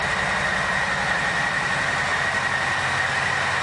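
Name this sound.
motorcycle engine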